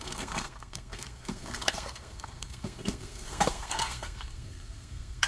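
Metal fireplace tongs clinking and scraping as hot wood coals are lifted off a cast-iron Dutch oven lid, over the crackle of the wood fire beneath. Scattered sharp clicks and knocks throughout, a few louder ones about three and a half seconds in and near the end.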